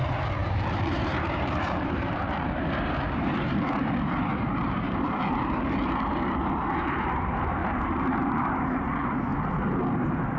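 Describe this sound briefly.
JASDF F-4EJ Kai Phantom taking off, its twin J79 turbojets running at takeoff power through the roll, liftoff and climb-out.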